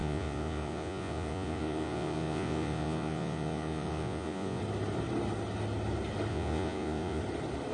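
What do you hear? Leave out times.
Peterson 7710B horizontal grinder running under load as it grinds brush into mulch: a steady diesel engine drone that swells and dips as material feeds in.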